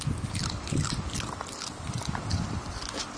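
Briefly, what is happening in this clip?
A small dog biting and chewing crisp bacon taken from the fingers.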